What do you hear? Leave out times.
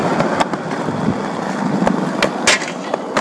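Skateboard wheels rolling over rough concrete in two long runs, with sharp clacks and slaps of the board striking the ground between them.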